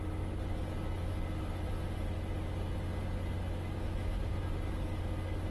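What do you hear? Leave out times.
Scania CN94UB Omnicity bus's rear-mounted diesel engine working hard under way, heard from the back of the saloon as a steady low drone with road noise and a faint whine on top.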